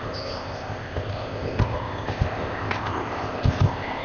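A basketball bouncing on the court during play: a few irregular thumps in the second half, over steady hall noise. A brief high squeak near the start.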